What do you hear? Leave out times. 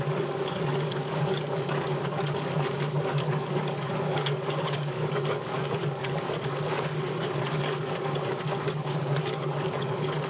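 Yardbird mechanical chicken plucker running: a steady motor hum as the spinning plate tumbles a scalded chicken against the rubber plucking fingers, with a dense rapid slapping and rattling. Water from a hose sprays into the tub.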